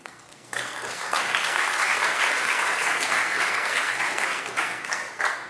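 Audience applauding at the end of a talk: a burst of clapping that starts about a second in, holds steady, and fades out near the end.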